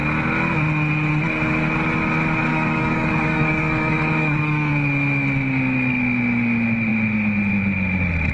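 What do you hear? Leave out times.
Single-cylinder four-stroke engine of a YCF 125cc pit bike, heard close up from on the bike, revving up and dropping back several times as it accelerates along the straights and slows for the corners.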